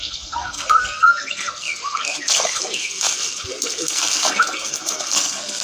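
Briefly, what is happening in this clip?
Rustling and crackling of dry leaves and bamboo brush underfoot and against the body, in irregular crunches.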